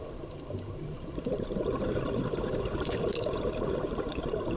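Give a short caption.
Scuba diver breathing through a regulator underwater.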